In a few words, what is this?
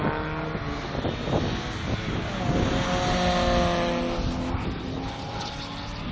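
race car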